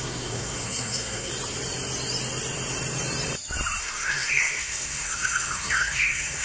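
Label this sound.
ambience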